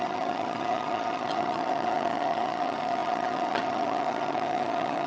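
Steady hum of a fishing boat's engine running at idle, carrying a constant mid-pitched tone, with a faint click just under four seconds in.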